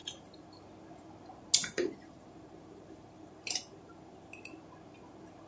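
A person drinking from a glass: a few short, soft sips and mouth clicks spaced a second or two apart, in near silence.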